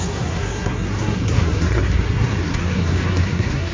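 Steady low rumble of a vehicle engine and passing road traffic, heard from inside a slow-moving vehicle in a traffic queue.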